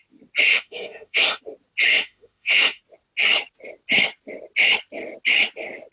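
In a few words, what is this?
breathing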